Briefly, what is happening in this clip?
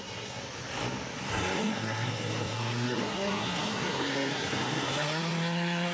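Diesel pickup doing a burnout.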